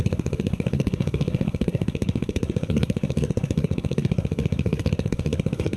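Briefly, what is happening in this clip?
Yamaha SR400's air-cooled single-cylinder engine, with a Goods tapered-cone slip-on muffler, being kick-started. Light clicks and knocks come first.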